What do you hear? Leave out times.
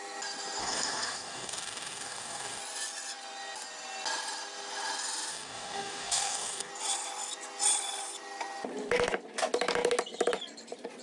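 A bandsaw runs with a steady hum while its blade cuts into a thick block of wood, the hiss of the cut rising and falling as the wood is fed.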